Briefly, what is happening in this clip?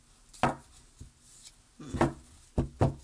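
A tarot deck being knocked and tapped on a tabletop as it is handled: about seven sharp, uneven knocks.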